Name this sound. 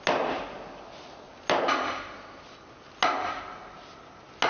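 sledgehammer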